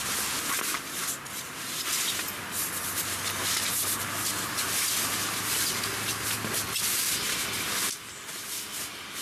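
Rustling and crinkling of a sleeping bag's fabric as it is unrolled and smoothed out by hand over a sleeping pad, in irregular bursts with sharp little crackles; it dies down about eight seconds in.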